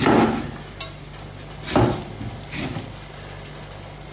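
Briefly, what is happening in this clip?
Metal spoon scraping and scooping the seedy flesh out of halved courgettes on a plastic cutting board: irregular scrapes and soft knocks.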